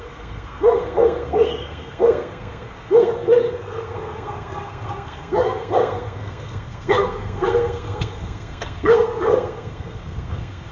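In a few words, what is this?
dog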